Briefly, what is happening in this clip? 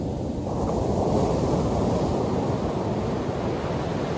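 Surf breaking on a sandy beach.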